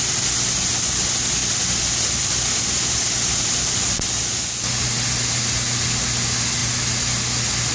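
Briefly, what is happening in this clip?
Automated misting nozzles spraying fine water, an even, high hiss during a misting cycle.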